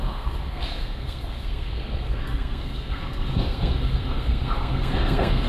Tongluo Station, 苗栗縣銅鑼鄉 - In the station platform
In the station platform, Train arrived